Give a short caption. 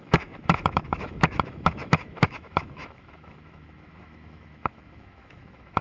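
Full-suspension mountain bike riding over a bumpy grass and dirt trail.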